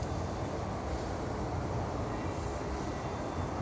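Steady low rumble of outdoor background noise, even in level throughout.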